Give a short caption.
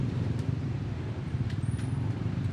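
Busy street traffic with motorbikes: a steady low rumble of engines and tyres, with a few short high chirps scattered through it.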